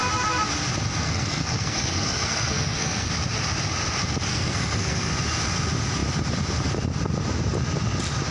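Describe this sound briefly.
A motor vehicle on the move, with a steady low rumble of engine and road noise.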